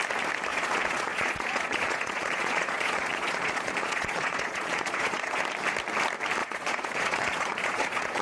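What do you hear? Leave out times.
Theatre audience applauding, a dense, steady clapping that keeps up without a break.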